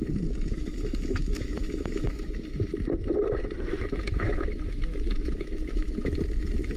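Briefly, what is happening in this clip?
Muffled water noise picked up underwater by a camera in a waterproof housing: a steady low rumble of moving water with gurgles and a few sharp knocks.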